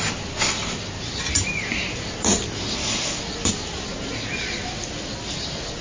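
Metal fork clinking and scraping against a stainless steel plate while twirling noodles: a few sharp separate clicks, the loudest about two and a half seconds in.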